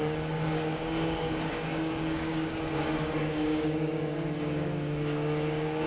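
Formula Ford racing car's 1600 cc Ford Kent four-cylinder engine running at a fairly steady speed under way, its pitch dipping slightly and then rising gently near the end.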